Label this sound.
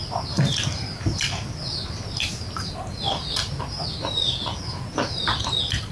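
birds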